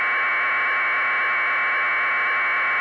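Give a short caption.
Steady, unchanging hiss like radio static, squeezed into a narrow mid-pitched band.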